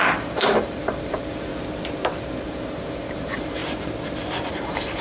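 An 18650 lithium-ion cell set down on a wooden desk: two sharp knocks about half a second apart, each with a short ring, then a few light taps and faint rustling.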